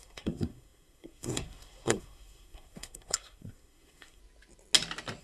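Hard plastic card case being opened by hand and trading cards handled and flipped: a scattered string of light plastic clicks and rustles, with a louder rustle about four and a half seconds in.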